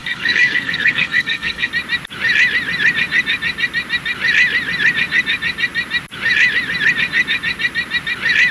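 Llama call: a fast run of short, high-pitched cries that swells about every two seconds, with brief breaks about two and six seconds in.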